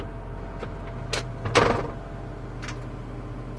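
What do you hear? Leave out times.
Self-propelled crop sprayer's diesel engine running steadily, heard from inside the cab.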